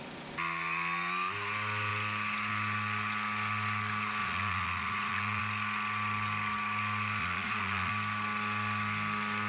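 RC tugboat's electric drive motor heard from an onboard camera: a whine that rises as the motor spins up about half a second in, then holds steady at speed with a slow pulsing hum underneath, over a hiss of spray.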